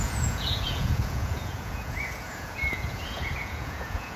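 Outdoor background of a low, steady rumble with several short, faint bird chirps scattered through it.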